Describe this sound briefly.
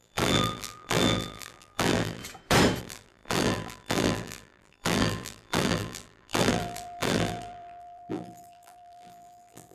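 Gunshots, each answered by the clang of a struck steel target.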